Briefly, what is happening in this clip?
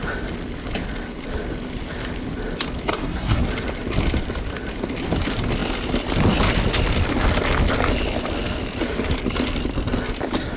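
Mountain bike riding over a root-covered dirt trail: steady rolling noise with frequent knocks and rattles as the wheels hit roots.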